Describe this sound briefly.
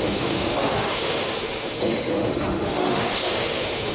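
Vertical form-fill-seal packing machine running through its bagging cycle.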